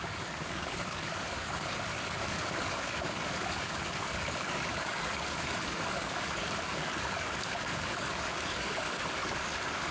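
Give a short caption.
Small woodland stream trickling and splashing down a rocky, stepped channel.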